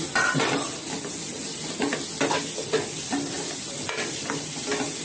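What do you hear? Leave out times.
Drumstick pods, potatoes and tomatoes sizzling in oil in a nonstick frying pan, with a steady hiss, while a metal spatula stirs them, knocking and scraping against the pan at irregular moments.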